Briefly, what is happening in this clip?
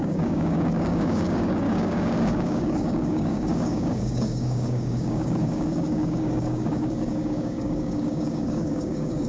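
Motorcycle engine running under way, its note shifting in pitch as the bike rides through the bends, with wind rushing over the microphone.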